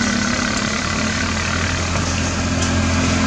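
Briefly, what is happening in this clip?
Vehicle engine idling steadily, a low, even hum.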